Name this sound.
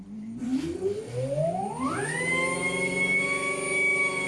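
electric motor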